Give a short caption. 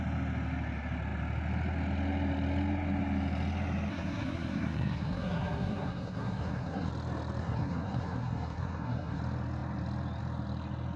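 Sonalika DI-50 RX tractor's diesel engine running steadily under load while tilling a stubble field, growing louder as it approaches and passes close.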